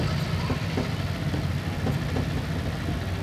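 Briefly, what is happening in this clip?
Refrigerator's hermetic compressor running with a steady low hum, pumping air out through the open condenser line to flush burnt residue from the condenser. A few faint taps sound over it.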